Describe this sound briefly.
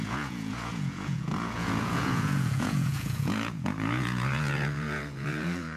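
A 250cc four-stroke motocross bike's engine revving up and down as it is ridden, the pitch repeatedly climbing and dropping with throttle and gear changes.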